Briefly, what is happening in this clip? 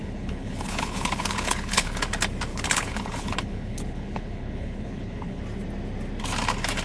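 Steady low hum inside a parked car, with three spells of dense crackling clicks.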